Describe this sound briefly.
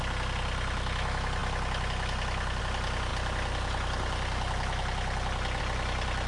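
Tractor engine running steadily while loading a heavy log onto the sawmill deck.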